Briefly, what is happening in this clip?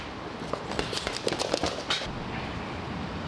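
Bulldog puppy pushing a ball across a hardwood floor.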